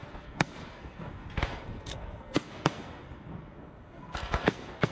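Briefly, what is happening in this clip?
Aerial fireworks display: shells bursting one after another in quick, irregular succession, many sharp bangs over a continuous low rumble.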